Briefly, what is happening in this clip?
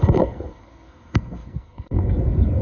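Handling noises: scattered clicks and knocks.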